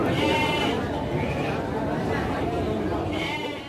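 Garut sheep bleating twice, once about half a second in and again near the end, over the talk of a crowd of people.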